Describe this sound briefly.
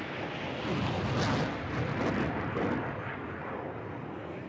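An aircraft flying past in the display.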